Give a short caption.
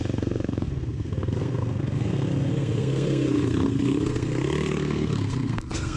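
Trail motorcycle engine running over rough ground, its revs rising and falling, with rattling and scraping from the bike.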